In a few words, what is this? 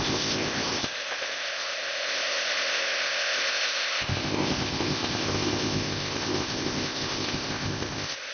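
angle grinder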